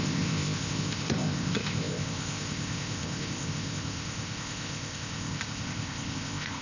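One sharp crack about a second in, a shot from a suppressed Savage FV-SR .22LR bolt-action rifle, with a few fainter ticks later, over a steady low hum.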